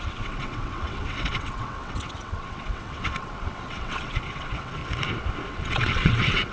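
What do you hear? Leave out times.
Wind rumbling on the camera microphone, with water sloshing and brief scrapes as a hooked largemouth bass is pulled in by hand at the water's edge.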